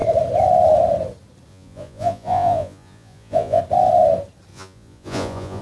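A caged dove cooing: three rolling coo phrases of about a second each, spaced about a second apart, then a short burst of noise near the end.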